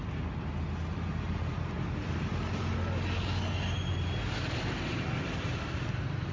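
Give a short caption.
Steady low outdoor background rumble.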